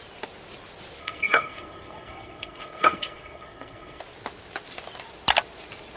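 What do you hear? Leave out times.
Kitchen knife cutting onion and tomato on a wooden board.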